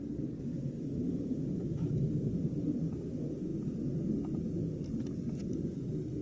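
Wind buffeting the microphone: an uneven low rumble with no pitched tone. A few faint clicks come about five seconds in.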